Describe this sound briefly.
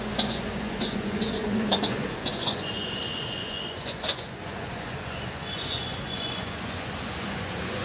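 Steady road traffic noise.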